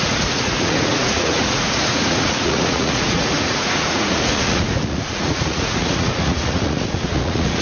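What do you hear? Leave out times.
Typhoon eyewall wind blowing with heavy driven rain.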